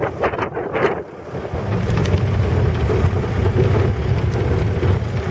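A vehicle's engine and road rumble heard from inside the cab, steady and low. For the first second, wind gusts buffet the microphone, then the rumble settles in.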